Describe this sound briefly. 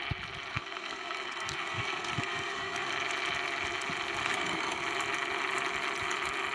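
Steady underwater noise picked up through the camera's housing.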